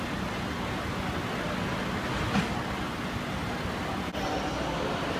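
Steady running of a fire engine's idling diesel engine amid street noise, with one brief bump about two and a half seconds in.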